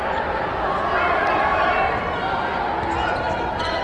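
Gymnasium game sound during a high school basketball game: a basketball bouncing on the court under a steady background of crowd noise and faint voices.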